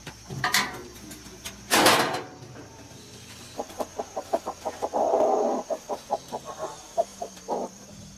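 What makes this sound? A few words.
farm animal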